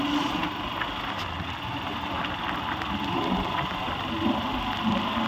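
Motorbike riding along a wet road: the engine running under steady wind and road noise.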